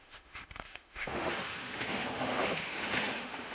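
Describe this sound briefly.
Mountain bike tyres rolling and skidding over a loose dirt trail in several separate passes, each a burst of rushing, gritty noise.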